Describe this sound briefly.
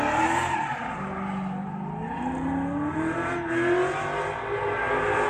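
Two drift cars tandem drifting, engines revving hard with tyres squealing.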